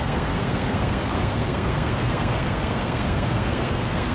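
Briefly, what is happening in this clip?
Steady rushing of a rocky river's current flowing over rocks and riffles, an even unbroken noise with a heavy low end.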